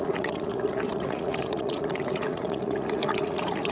A small hole in a stone wall is spitting water. This makes a strange noise. Recorded binaural with microphones in the hole.